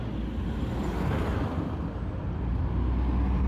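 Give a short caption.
Road traffic passing close by.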